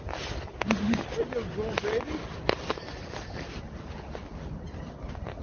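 Footsteps and rustling through grass and weeds, with a few sharp clicks from handling, about a half and two and a half seconds in. A faint voice is heard briefly in the first half.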